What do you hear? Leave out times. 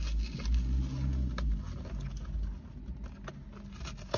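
Handling and eating a snack.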